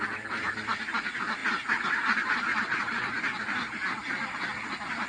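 A large flock of egg-laying domestic ducks quacking continuously, with many calls overlapping into a steady chatter.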